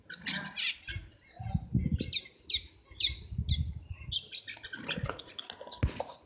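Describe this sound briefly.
Small caged finches, waxbills among them, chirping and twittering: many short, high calls in quick succession, broken by bursts of low rumble.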